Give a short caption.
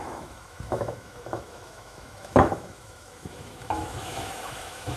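Chicken breast pieces frying in a nonstick pan and stirred with a wooden spatula.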